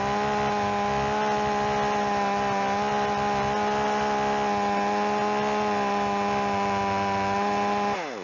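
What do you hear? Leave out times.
Stihl two-stroke chainsaw running at full throttle, cutting a lap notch into a squared timber beam. It makes three long cuts.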